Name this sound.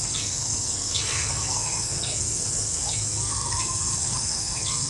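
insects and birds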